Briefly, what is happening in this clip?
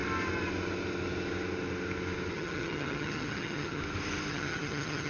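Motorcycle engines running steadily while riding in a group.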